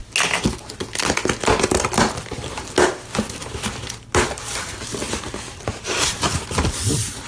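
Cardboard shipping box being opened by hand: packing tape tearing away and cardboard flaps being pulled back, with irregular crackling and a few sharp snaps.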